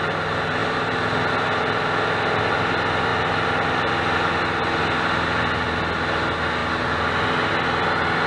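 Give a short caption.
Single-engine piston airplane's engine and propeller droning steadily as heard inside the cabin in cruise flight, while the fuel mixture is being leaned.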